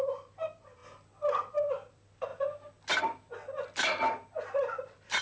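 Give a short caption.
A man sobbing.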